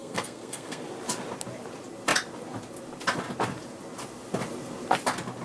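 Light, scattered clicks and taps of a drawing compass being handled and its point and pencil set down on paper, about one every second, some in quick pairs.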